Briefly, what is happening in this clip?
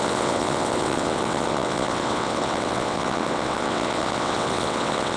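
Steady rushing of surf and wind under the running engines of motorized wooden fishing boats.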